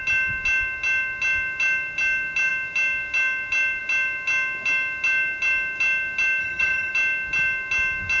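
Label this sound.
crossing bell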